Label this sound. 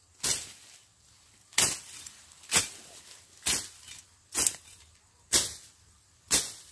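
hand tool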